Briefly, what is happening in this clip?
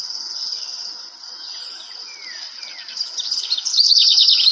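Birdsong over a steady chirring of insects.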